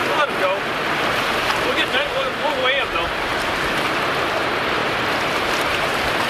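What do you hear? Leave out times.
Steady rush of turbulent spillway outflow, whitewater churning and washing against a rocky shore. A few faint voices come through it now and then.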